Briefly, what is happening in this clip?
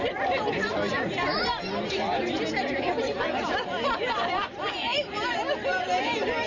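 Chatter of several spectators talking at once around the microphone, voices overlapping without a break.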